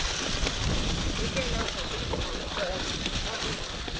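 Wind rumbling over an action camera's microphone as a mountain bike rolls fast down a trail covered in dry leaves, with the tyres running over the leaves and scattered knocks and rattles from the bike.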